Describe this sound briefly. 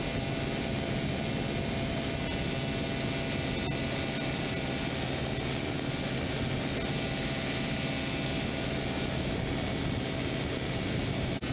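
Small engine and propeller of a foot-launched powered hang glider droning steadily in flight: the high, buzzing mosquito-like noise of the harness motor at a constant throttle.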